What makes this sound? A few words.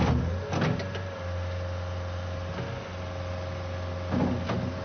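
skid steer loader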